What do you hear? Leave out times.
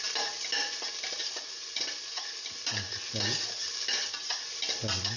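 Chopped shallots frying in hot oil in a stainless steel pan, with a steady sizzle and frequent sharp pops and crackles.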